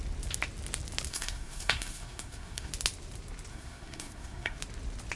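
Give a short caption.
Dry brush and twigs burning where a Kilauea pahoehoe lava flow advances into them: scattered sharp crackles and pops over a steady low noise.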